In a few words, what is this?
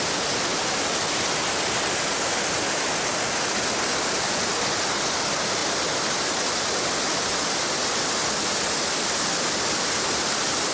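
stream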